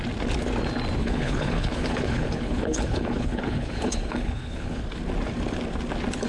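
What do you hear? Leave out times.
Mountain bike being ridden over a dirt trail.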